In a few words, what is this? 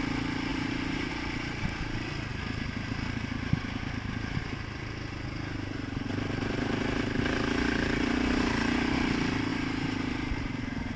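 quad engine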